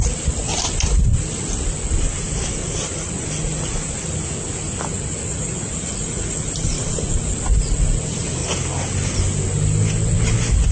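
Steady high-pitched chorus of insects, with two sharp clicks about half a second in.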